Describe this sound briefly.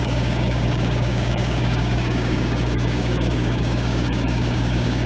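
Engine-driven welding machine on a pickup bed running steadily with a low, even hum while it supplies a welding arc of about 170 amps DC.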